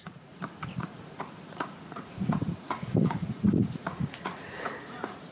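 A horse being ridden: a run of hoof falls with several louder low breaths or snorts in the middle.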